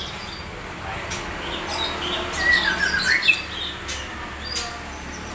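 Caged songbirds chirping and squawking in short calls, busiest in the middle, with a few sharp clicks over a steady low hum.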